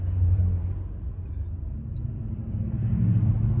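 Inside a moving car's cabin: steady low engine and road rumble, with a steady hum joining about halfway and the noise growing a little louder near the end.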